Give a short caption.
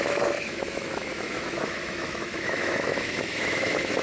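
Yamaha VMAX 1200's V4 engine heard from the rider's seat while riding, its pitch rising several times as the throttle opens and dropping back between.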